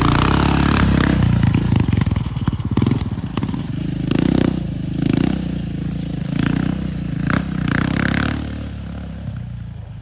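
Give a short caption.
Yamaha Raptor 700 quad's single-cylinder four-stroke engine being ridden.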